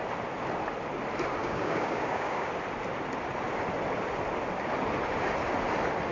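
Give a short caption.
Sea waves breaking and washing over coastal rocks: a steady, loud hiss of surf without a break.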